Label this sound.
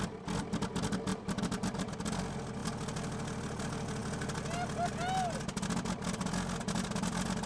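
diesel engine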